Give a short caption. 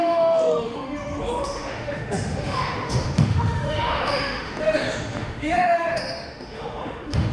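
Basketball dribbled and bounced on a gym court, with players' voices calling out over it and echoing in the hall.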